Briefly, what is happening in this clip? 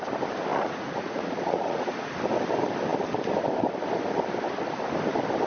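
Ocean surf breaking on a beach, with wind buffeting the microphone: a steady rushing noise.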